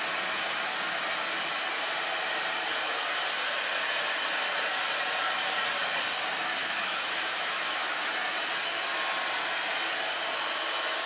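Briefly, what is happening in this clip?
Two sharp clicks.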